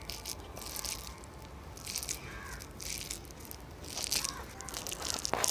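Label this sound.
food mixing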